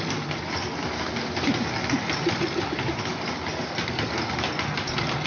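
Plastic baby walker rolling and rattling over a tile floor as a dog drags it, a dense run of clicks and clatter from its wheels and frame.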